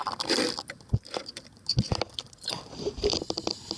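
Vinegar being added to a jar of water and baking soda: a short rush about half a second in, then crackly clicks. Two dull knocks come at about one and two seconds in, as the jar and bottle are handled.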